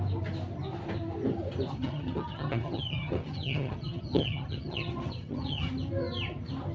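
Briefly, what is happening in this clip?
Birds calling.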